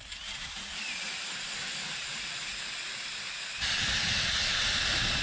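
Cordless drill spinning a homemade ice auger as it bores through pond ice: a steady motor whir with the noise of the bit cutting, growing much louder about three and a half seconds in.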